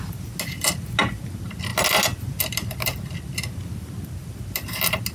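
Small metal jewelry pieces clicking and clinking as they are handled and set down on a hard countertop: a scattered run of light ticks, bunched about two seconds in and again near the end.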